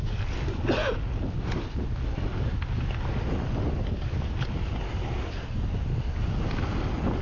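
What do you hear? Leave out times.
Wind buffeting the microphone over the rumble and rattle of mountain bike tyres rolling fast on a gravel trail, with scattered clicks from the bike.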